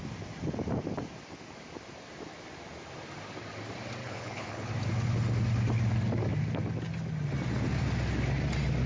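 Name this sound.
car engine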